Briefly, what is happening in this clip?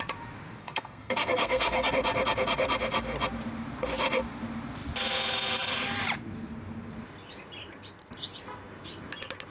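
Wood chisel cutting into a small wooden block clamped in a steel bench vise: repeated sharp knocks and clinks in quick bursts.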